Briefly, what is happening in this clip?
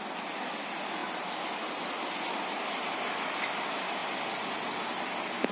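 Steady hiss of outdoor background noise, with a few short clicks.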